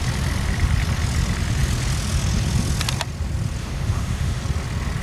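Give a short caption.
Heavy diesel vehicle engines idling with a steady low rumble, changing across shots.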